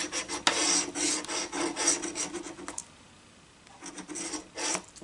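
A scratch-off lottery ticket being scratched: quick rasping strokes scraping off the coating for about three seconds, a short pause, then a few more strokes.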